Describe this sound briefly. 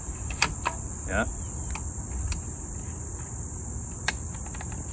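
Steady high-pitched chorus of crickets in the grass.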